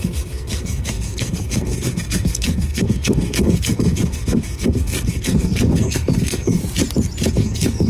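Meat cleaver chopping green leaves on a round wooden chopping block: a rapid, steady run of chops, the blade knocking on the wood, growing louder a couple of seconds in.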